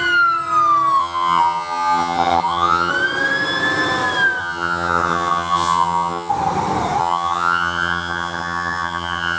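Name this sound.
fire truck siren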